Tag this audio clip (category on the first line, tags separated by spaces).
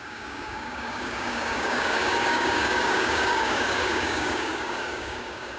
Soundscapes > Urban
Drive-by field-recording Tram